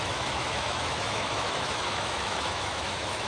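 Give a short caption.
Steady rain falling, an even hiss.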